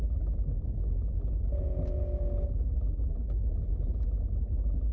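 The winch truck's engine running in a steady, heavy low rumble, picked up by a camera mounted on its bonnet. The truck is a Nissan Patrol fitted with an LS1 V8. A brief pitched sound of a couple of steady tones cuts in for about a second, about two seconds in.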